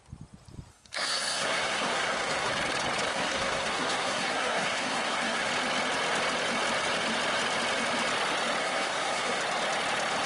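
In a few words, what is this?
outboard motor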